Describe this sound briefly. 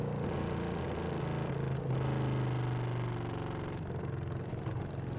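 2018 Harley-Davidson Fat Bob 114's Milwaukee-Eight V-twin running loud through a Vance & Hines full exhaust on the road. The engine note climbs under throttle and drops back several times, as on gear changes.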